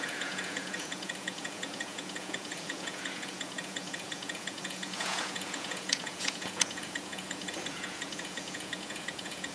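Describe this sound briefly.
Small model Stirling engine with a glass piston running on a cup of hot water: a light, even ticking from its moving parts as the flywheel spins.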